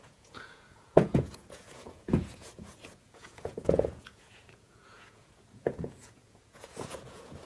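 Handling noise from a black leather trainer being picked up and moved about by hand: several short soft knocks and rubs spread through a quiet room.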